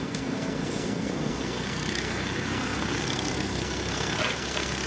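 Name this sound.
background noise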